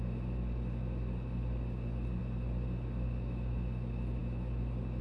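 A steady, low mechanical hum made of a few fixed tones, unchanging in level.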